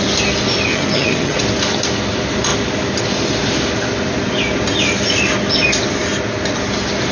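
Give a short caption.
Metal spatula stirring chicken pieces in a steel kadai, scraping and knocking against the pan in scattered clicks, over a steady low hum.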